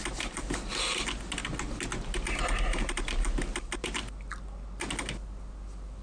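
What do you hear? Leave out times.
Fast typing on a laptop keyboard.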